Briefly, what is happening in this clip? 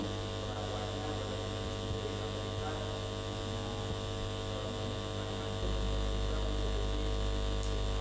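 Steady electrical mains hum from the sound system, with a few faint, brief sounds in the room.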